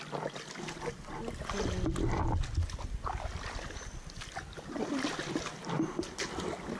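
Kayak paddles dipping and splashing in calm water as a tandem kayak is paddled along, an irregular run of splashes over running-water noise.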